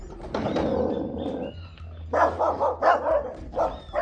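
A dog barking in a quick run of barks, about three a second, through the second half.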